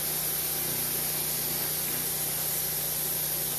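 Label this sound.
hiss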